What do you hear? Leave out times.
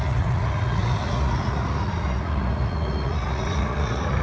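Classic muscle car's engine running low and steady as the car drives slowly away.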